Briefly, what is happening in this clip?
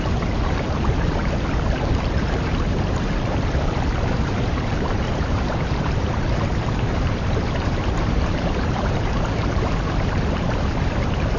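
Steady rushing water noise, like a flowing stream, even and unbroken with no swells or pauses.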